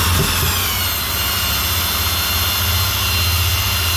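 Electric drill spinning a Chevrolet Gentra alternator on the bench, giving a steady motor whine with the alternator's fan noise. The pitch sinks slightly in the first second, then holds. This is a charging test: the alternator is spun with its main negative disconnected while the large test bulb stays lit, which shows it is generating.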